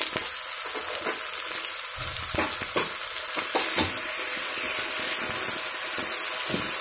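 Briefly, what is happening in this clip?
Capsicum, garlic and shallots sizzling in hot oil in a non-stick frying pan while freshly added red chilli paste is stirred in. A spatula scrapes across the pan in short strokes over a steady sizzle.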